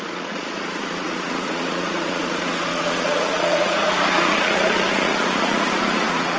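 A motor vehicle's steady engine hum in the background, swelling louder about halfway through as if passing closer.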